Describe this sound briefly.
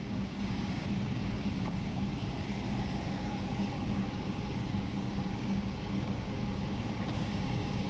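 Gas furnace running steadily, a constant hum with the rush of its fans, being test-run after a pressure-switch alarm was cleared.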